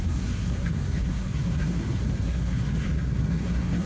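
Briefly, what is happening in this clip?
Car interior sound while driving slowly through floodwater: a steady low rumble of engine and tyres with a faint hiss of water.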